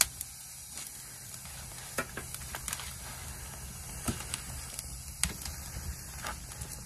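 Firewood crackling in the firebox of an ondol (gudeul) floor-heating furnace: sharp pops about once a second over a steady hiss.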